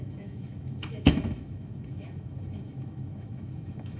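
A single sharp thump about a second in, louder than anything else, over a steady low room hum.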